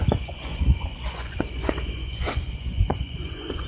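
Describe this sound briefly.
Crickets and other night insects singing in several steady high tones.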